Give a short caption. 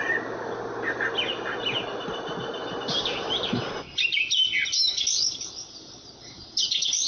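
House finches chirping and twittering, with short calls throughout over a steady background hiss.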